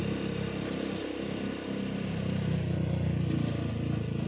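Motorcycle engine running steadily while the bike rides along a city street, heard from on the bike as a continuous low drone.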